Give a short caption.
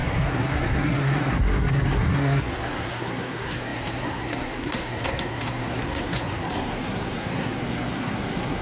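Steady hum of a fan and kitchen machinery.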